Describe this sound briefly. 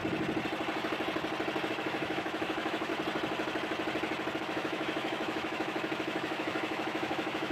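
Fishing boat's engine running steadily, with a rapid, even beat of firing pulses.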